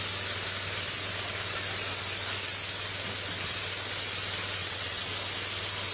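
Engine-driven pump of a hose power sprayer running steadily, with the hiss of disinfectant spraying from the wand.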